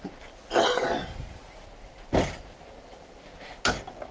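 A man coughing, three short separate coughs a second or so apart, from an illness he is down with.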